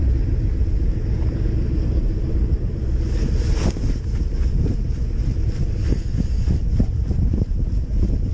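Strong wind buffeting the microphone, a heavy steady low rumble, with a brief louder rush about three seconds in.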